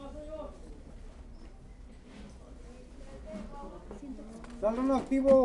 Av La Merced, La Merced, León, Gto., Mexico - Previniéndome con alimento para pájaros al principio de la cuarentena COVID-19.
Preventing myself with bird food at the beginning of the COVID-19 quarantine.
It seems that several people were doing their shopping so that they no longer had to leave during the quarantine.
This is in Comercializadora Los Laureles SAN JOAQUIN Cereales, Granos Y Especias.
I made this recording on March 21st, 2020, at 12:27 p.m.
I used a Tascam DR-05X with its built-in microphones and a Tascam WS-11 windshield.
Original Recording:
Type: Stereo
Parece que varias personas estaban haciendo sus compras para ya no tener que salir durante la cuarentena.
Esto es en Comercializadora Los Laureles SAN JOAQUÍN Cereales, Granos Y Especias.
Esta grabación la hice el 21 de marzo 2020 a las 12:27 horas.
Guanajuato, México, 21 March 2020